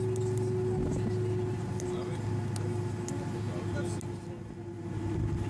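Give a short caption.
Cabin sound of an Airbus A330-203 taxiing, its General Electric CF6 engines at idle: a steady low hum under a held whine, with a few short thumps.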